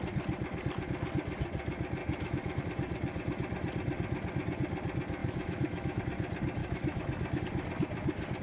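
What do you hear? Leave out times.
The small engine of a motorized outrigger fishing boat running steadily, a fast, even pulsing with no change in speed.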